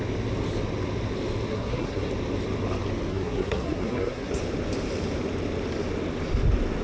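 Steady rushing noise of river water running among rocks, with wind on the microphone, and a brief low thump about six seconds in.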